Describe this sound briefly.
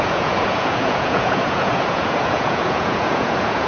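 Small rocky mountain stream running over stones: a steady rush of water.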